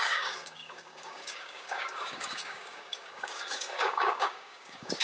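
Short clicks and knocks of a pressure washer's spray wand and trigger gun being handled and fitted together, a few sharp ones clustered near the end.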